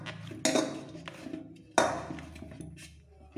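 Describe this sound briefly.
Soft wheat-flour dough being kneaded by hand in a stainless-steel bowl: a quiet rubbing and pressing against the metal, broken by four sharp knocks of the bowl.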